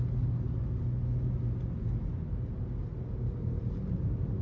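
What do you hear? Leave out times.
Steady low road and engine rumble heard inside the cabin of a moving car, with faint rising and falling engine pitch as it drives along.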